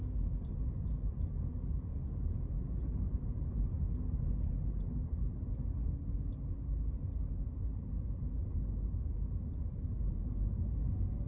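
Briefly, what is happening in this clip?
Steady low rumble of a car on the road, with a faint hum and a few scattered light ticks.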